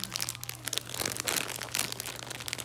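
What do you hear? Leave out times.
Holographic foil gift wrap crinkling and rustling in quick irregular crackles as it is handled, over a steady low hum.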